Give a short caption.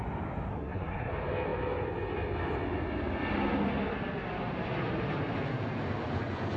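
Twin-engine jet airliner climbing and passing low overhead.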